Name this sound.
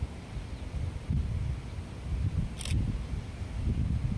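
train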